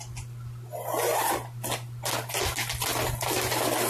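Rustling and scraping of fabric and yarn being handled close to the microphone, a quick irregular run of scrapes from about a second in, as a crocheted wool blanket is gathered up and brought to the camera. A steady low hum runs underneath.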